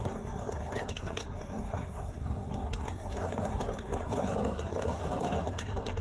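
Aerosol spray-paint can spraying onto a riding mower's steel hood, an uneven hiss that swells about three and a half to four and a half seconds in.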